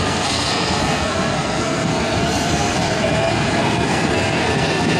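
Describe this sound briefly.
A container freight train's wagons run past on steel wheels: a steady rumble with wheels clicking over rail joints and squealing.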